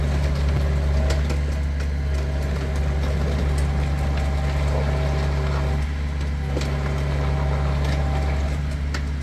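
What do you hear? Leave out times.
Hitachi ZX48U-6 mini excavator's diesel engine running steadily, with the hydraulics whining on and off as the boom and arm are worked.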